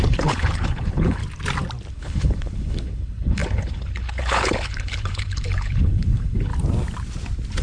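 Wind rumbling on the microphone, with a few short bursts of rustling and scraping in dry straw.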